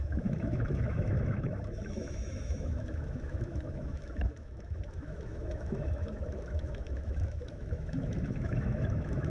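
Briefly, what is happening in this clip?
Underwater sound through a GoPro's waterproof housing.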